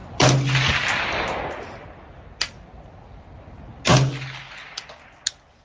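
Two suppressed rifle shots from an AR-15 short-barreled rifle fitted with a Dead Air Ventum titanium flow-through suppressor, about four seconds apart. Each shot trails off in an echo lasting about a second. A few short, sharp clicks come between and after the shots.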